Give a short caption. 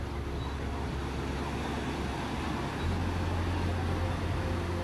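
Steady road and traffic noise of a car being driven, with a strong low hum underneath.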